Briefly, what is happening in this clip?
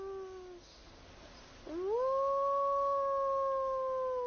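Long, single-voiced howl.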